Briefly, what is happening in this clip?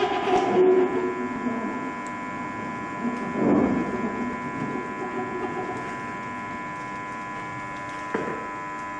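Steady electrical hum with several held tones throughout. Over it.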